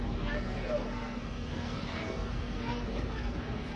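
Overlapping chatter of spectators, several voices at once with none standing out, over a steady low hum and a continuous low rumble.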